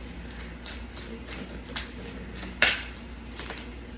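Tarot cards being shuffled by hand to draw a card: soft, repeated flicks and riffles of the deck, with one louder sharp click about three seconds in.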